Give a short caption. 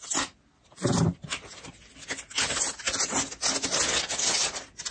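Green plastic seal band being picked at with fingernails and peeled off a hard plastic toy egg: crinkling and tearing, with a few sharp clicks of the plastic being handled.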